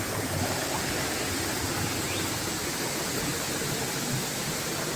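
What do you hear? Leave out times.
Swollen, muddy rocky creek rushing strongly over sandstone slabs and potholes after heavy rain: a steady wash of running water.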